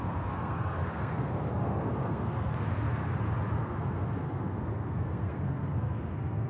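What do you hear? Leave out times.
Steady road traffic noise: an even low rumble with hiss and no distinct events.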